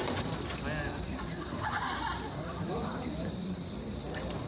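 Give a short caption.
Crickets chirring in one steady, unbroken high-pitched drone.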